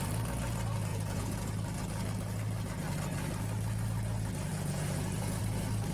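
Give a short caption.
Supercharged V8 of a 1970 Camaro pro street car idling steadily.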